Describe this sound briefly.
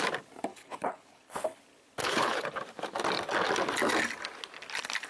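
Cardboard box and plastic packaging of a toy train set being handled and opened: crinkling and clicking throughout.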